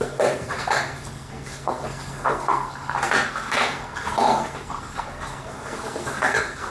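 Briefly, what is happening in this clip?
Kelpie-mix dog chewing raw beef tail and chicken from its bowl, crunching through bone in irregular sharp cracks and crackles.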